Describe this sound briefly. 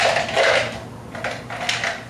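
Plastic gum container handled.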